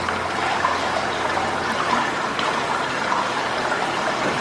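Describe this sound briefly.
Steady rushing of running water, like a stream, over a low steady hum, with a few faint short high chirps.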